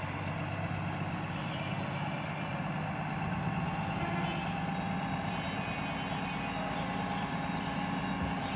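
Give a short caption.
A heavy dump truck's diesel engine runs steadily at raised revs to drive the hydraulic hoist, tipping the loaded bed.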